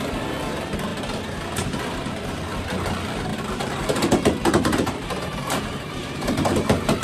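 Viper Tail and Knight Lance Beyblade X spinning tops whirring steadily on a plastic stadium floor. About three and a half seconds in, and again near the end, come spells of rapid clicking as the tops clash against each other.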